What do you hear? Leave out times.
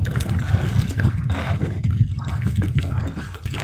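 Sea water sloshing and lapping against the hull of a small drifting boat, with wind rumbling on the microphone and a few brief splashy swishes.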